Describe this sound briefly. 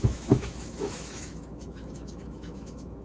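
Handling noise as raw steaks are seasoned: a plastic food-prep glove rustling and rubbing against paper and meat.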